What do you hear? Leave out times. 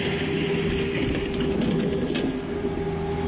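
Takeuchi TB260 mini excavator's diesel engine running steadily at working revs.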